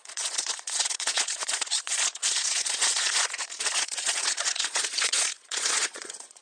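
Foil wrapper of a Panini trading card booster pack being torn open and crinkled by hand: a dense run of sharp crackling that eases off about a second before the end.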